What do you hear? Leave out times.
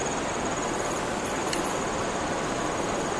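An insect trilling: a high, steady, finely pulsed tone over a steady background hiss, with a few faint ticks.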